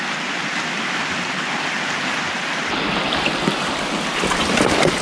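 Shallow rocky stream running steadily, with a few short knocks and scuffs of footsteps on creek stones about five seconds in.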